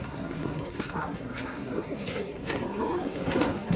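A flock of Iraqi hybrid tippler pigeons cooing, with a few short clicks among the coos.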